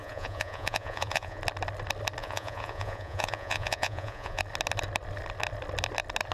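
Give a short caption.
Mountain bike rolling down a gravel trail, heard from a camera mounted on the bike: continuous tyre crunch on loose stones with dense, irregular rattles and knocks over the bumps.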